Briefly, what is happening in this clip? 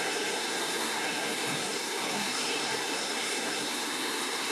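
Vacuum cleaner running steadily, its hose nozzle being drawn through a rough collie's long coat.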